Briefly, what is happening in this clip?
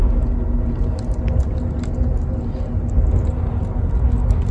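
Amtrak Superliner sleeping car running along the track, heard from inside the room: a steady low rumble with a constant hum over it.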